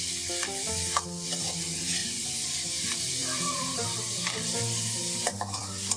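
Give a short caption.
Sliced onions, grated carrot, peas and green chillies sizzling in hot oil in a metal kadai while being stir-fried, the metal spoon scraping and tapping against the pan several times.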